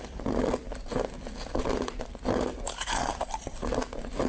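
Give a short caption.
Hard clear ice being bitten and chewed.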